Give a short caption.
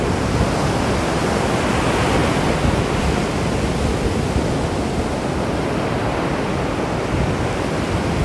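Sea surf breaking and washing up a sandy beach, a steady rushing wash of noise.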